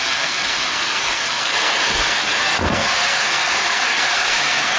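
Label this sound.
frying oil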